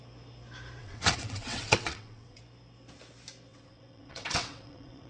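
Refrigerator being used: a few knocks and clatters as things are handled on its shelves, then the door swings shut with a thud about four and a half seconds in. A steady low hum runs underneath.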